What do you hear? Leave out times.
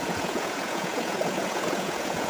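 Shallow rocky stream running over stones, a steady, even rush of water.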